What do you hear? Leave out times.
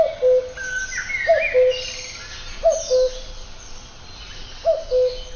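Woodland birdsong.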